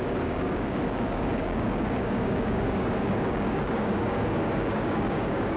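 Atlas V rocket in powered climb, its RD-180 main engine and four solid rocket boosters firing: a steady, unbroken exhaust noise heard from the ground, strongest in the low and middle range.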